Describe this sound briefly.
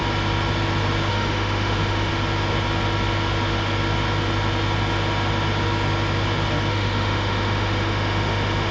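Steady electrical mains hum over quiet room noise.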